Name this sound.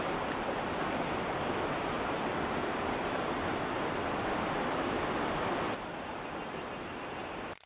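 stream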